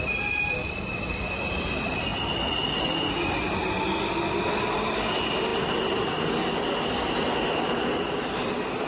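Kawasaki R160 subway train pulling out and running past on steel rails: a steady loud rumble of wheels with high-pitched wheel squeal throughout, and a tone that rises as the train gathers speed.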